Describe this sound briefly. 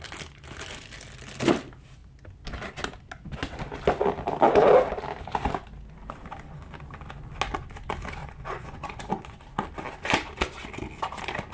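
Unboxing packaging being handled: crinkling and tearing throughout, broken by a few sharp knocks.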